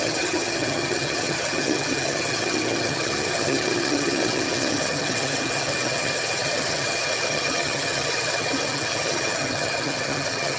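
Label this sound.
water tap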